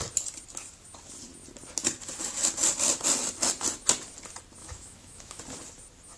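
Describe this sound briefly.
A cardboard box being opened by hand.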